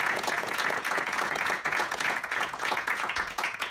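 Audience applauding, many hands clapping at once, the clapping thinning out and dying away near the end.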